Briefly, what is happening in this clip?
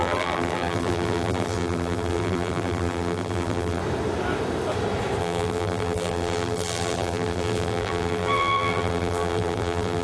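Steady roar of glassblowing hot-shop furnaces and burners.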